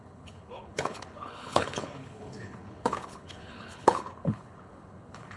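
Tennis ball struck by rackets in a rally: about five sharp hits roughly a second apart, with fainter ball bounces and clicks between them over a quiet background.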